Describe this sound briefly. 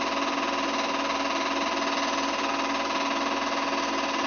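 A machine running steadily with an even, unchanging mechanical drone.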